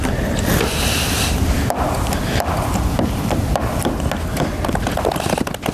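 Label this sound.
spray bottle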